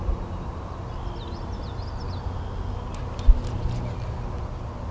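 Low rumble of wind on the microphone with a few short bird chirps, and a single sharp thump about three and a half seconds in.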